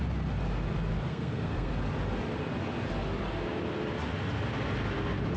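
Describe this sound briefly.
Steady low rumble of outdoor background noise.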